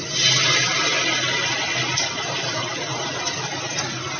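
Onions frying in hot oil in a pan, sizzling; the hiss swells about half a second in as ground spices and wet spice paste are tipped into the oil, then settles to a steady, quieter sizzle.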